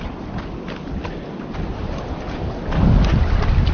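Wind buffeting the microphone of a camera carried by a runner, with faint, regular footfalls on sand. The wind rumble grows heavier about three seconds in.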